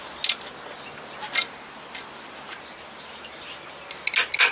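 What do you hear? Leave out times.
Ratchet wrench clicking in short runs as small engine bolts are worked loose.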